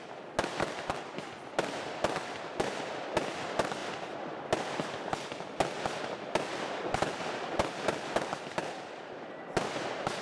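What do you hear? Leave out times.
Fireworks display: a dense, unbroken barrage of aerial shell bursts.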